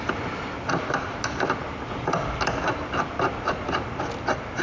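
Irregular light metallic clicks and taps of small hardware being handled by hand: a harness mounting bolt, spacer and nut being fitted through a seat bracket. There are about a dozen clicks, some in quick pairs.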